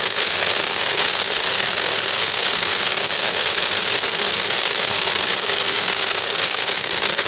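Weco Heaven firework fountain burning: a steady, loud rushing hiss of its spark jet with fine crackling throughout.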